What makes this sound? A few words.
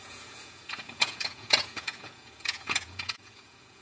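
art supplies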